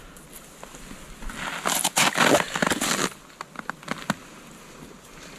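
Scratchy rustling and scraping of thin snare wire being wound tightly around a tree. It is loudest in a cluster of about a second and a half a little before the middle, then a few light clicks.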